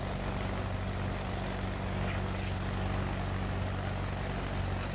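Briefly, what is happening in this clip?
McCormick Farmall tractor's four-cylinder engine running steadily under load as it pulls a weighted sled.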